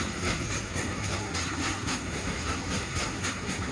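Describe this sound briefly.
Loaded freight train of covered coal wagons rolling past, with a steady rumble of wheels on rail and a regular clicking as the wheels cross the rail joints.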